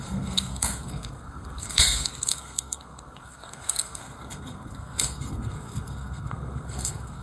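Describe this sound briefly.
The tools of a red Victorinox Tinker Swiss Army knife are folded and unfolded by hand, giving a series of about seven sharp metallic clicks at irregular intervals.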